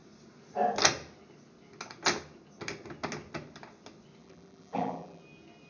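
Knocks and clicks at a door: a loud knock about half a second in, a run of sharper clicks over the next few seconds, and another loud knock near the end.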